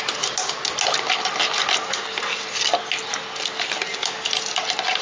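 A spoon stirring gelatin dissolved in warm water in a plastic cup, making quick, irregular clicks and taps against the cup's sides.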